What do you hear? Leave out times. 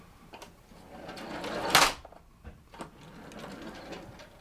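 Plastic toy fire engine's spring motor whirring and ratcheting as it is pushed along, with scattered sharp clicks and knocks of plastic.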